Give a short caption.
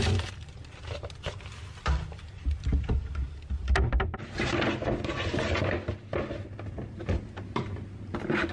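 A brown paper bag and plastic bags rustling and crinkling as they are handled, with irregular knocks and thuds as plastic food containers are put down on a table.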